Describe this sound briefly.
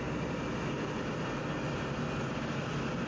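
Class 43 HST diesel power car working under power as the train moves off, with the coaches running past on the rails.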